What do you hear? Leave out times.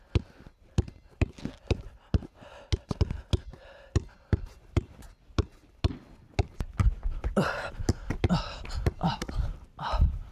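Basketball dribbled on a concrete slab.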